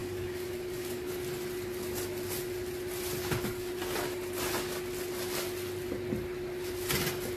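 Plastic wrapping crinkling and rustling in brief bursts as a wire electric-fan guard in its plastic bag is handled and lifted out of a cardboard box, over a steady low hum.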